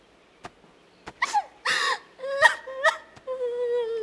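A young woman crying: several short, catching sobs from about one and a half seconds in, then a longer drawn-out wail that falls slightly at the end.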